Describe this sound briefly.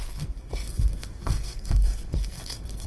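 Crumbly red bean filling with chopped jujubes and nuts being mixed in a glass bowl by hand and with a wooden spoon: a dense run of squishing and scraping, with a few sharp knocks of the spoon against the glass.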